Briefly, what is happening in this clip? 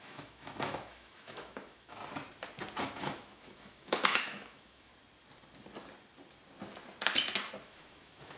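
Hands working on a cardboard parcel sealed with plastic packing tape: irregular taps, clicks and scratches of fingers on cardboard and tape.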